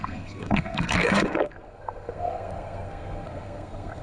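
Water splashing and sloshing loudly about a second in as the camera is plunged below the surface, then a muffled, steady underwater wash.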